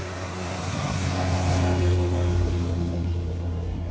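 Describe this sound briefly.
A bus driving past.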